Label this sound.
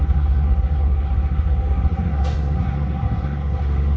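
truck horn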